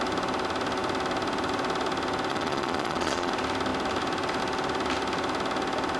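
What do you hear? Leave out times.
Super 8 film projector running: a steady mechanical hum with several constant tones.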